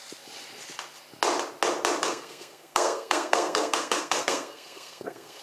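Paper towel wiping a small glass jar in quick rubbing strokes. The strokes come in two runs: about five from just before one and a half seconds in, then about eight more between two and a half and four and a half seconds in.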